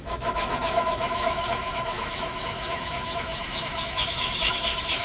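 Sanding block rubbed back and forth with quick strokes across the muzzle face of a steel muzzleloader rifle barrel, a steady rasp of abrasive on metal starting just after the beginning. The sanding takes off the metal thrown up around the center-punch marks on the muzzle.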